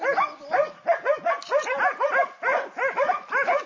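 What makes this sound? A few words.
dog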